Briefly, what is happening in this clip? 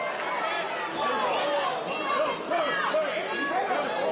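Fight crowd and corners shouting over one another, many overlapping voices yelling and calling out at once throughout.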